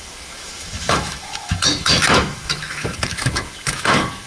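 A metal spoon knocking and clinking against a stainless steel bowl while stirring tamarind pulp soaking in hot water. There are a series of sharp clinks, the loudest about four seconds in.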